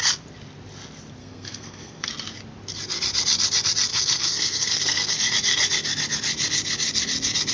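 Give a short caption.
Steel wool scrubbing a wet etched PCB, scouring the black printed resist off the copper traces.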